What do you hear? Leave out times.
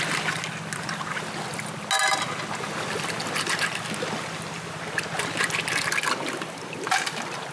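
Hands washing clams in shallow water: continuous splashing and trickling.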